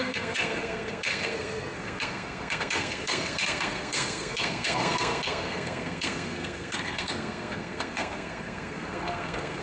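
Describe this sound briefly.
Metal clicks and clinks of a hand tool working the bolts on the steel frame of a packing machine's tube feeding chute, in quick irregular bunches.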